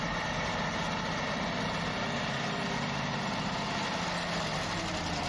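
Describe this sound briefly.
Heavy diesel dump truck engines running under load, a steady low drone whose pitch shifts now and then as the trucks pull through soft dirt.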